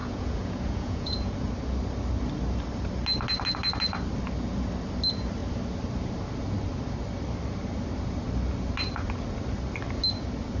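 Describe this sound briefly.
Handheld blood glucose meter's buttons clicked, most presses with a short high beep, as the meter pages through its stored readings. Single presses come scattered through.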